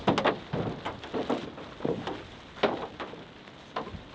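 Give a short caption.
Nylon truck-bed tent fabric rustling and crinkling in irregular bursts as it is pulled and spread over a pickup's bed, with a few sharper snaps.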